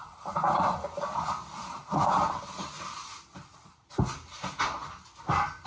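Knocks and rustling of small household items being moved around off-camera, as someone searches through things for a hair tie.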